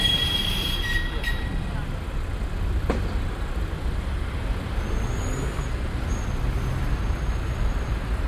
cologne, barbarossaplatz, bf verkehrsfluss roonstrasse - ring - cologne, barbarossaplatz, verkehrsfluss roonstrasse - ring 02
strassen- und bahnverkehr am stärksten befahrenen platz von köln - aufnahme: nachmittags
soundmap nrw: